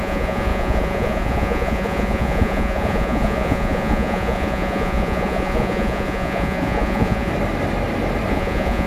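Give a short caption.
Two Queensland Rail diesel-electric locomotives, 2414 and 1738, running under power as they pull a passenger train away, a loud steady engine drone with a low hum.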